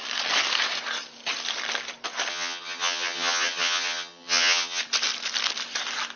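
Aluminium foil crinkling and crumpling in irregular spurts as hands roll a seasoned turkey leg up tightly in a foil sheet, with a short pause just under four and a half seconds in.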